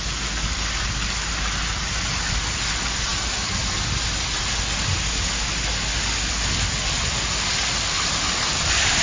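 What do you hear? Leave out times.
Fountain water splashing, a steady rushing hiss that grows gradually louder.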